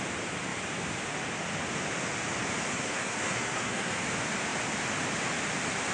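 River in flood after heavy rain, its fast, turbulent muddy current rushing past: a steady, loud rush of water that grows slightly louder toward the end.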